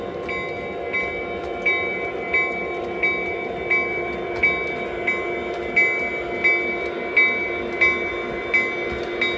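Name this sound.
model train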